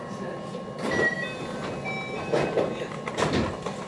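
Inside a JR West 223 series 2000 electric train standing at a station platform: a steady cabin hum with a few sharp clunks and short beeping tones from about a second in.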